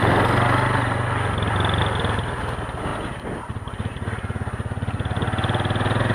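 Motorcycle engine running as the bike is ridden. It eases off a little past the halfway point and picks up again near the end.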